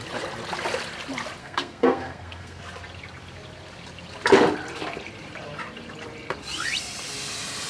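Water splashing as greens are rinsed by hand in steel bowls, with two sharp knocks, the louder about four and a half seconds in. Near the end a garden tap starts running steadily into a metal bowl.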